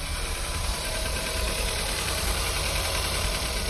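Volkswagen Caddy petrol engine idling steadily after a restart. It has a misfire logged on the second cylinder, but it is running better, in the mechanic's words.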